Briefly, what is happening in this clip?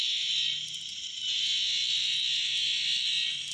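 Scale diesel horn from an ESU LokSound sound decoder, played through a tiny 10 mm speaker in an N scale SD70, sounding the grade-crossing pattern: long, long, short, long. It is thin and buzzy. Afterwards the locomotive's running sound fades as it moves away.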